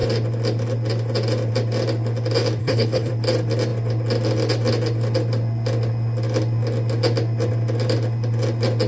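Metal lathe running under power on a threading pass, its tool cutting a 5 tpi Acme thread into a bronze nut. A steady motor hum runs under a fast, irregular metallic clicking and rattling.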